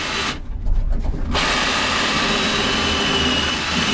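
Cordless drill boring into fibreglass: a brief burst, a drop for about a second, then a steady run with a high whine.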